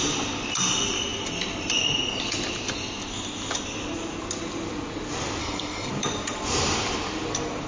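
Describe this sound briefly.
Socket ratchet wrench loosening the bolts of a lathe's gap bed, metal on metal.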